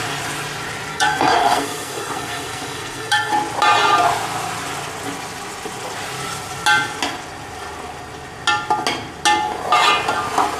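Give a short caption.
A metal spatula scraping and clanking against a large metal cooking pot as chicken is stirred and fried in a thick spice masala, over a steady sizzle.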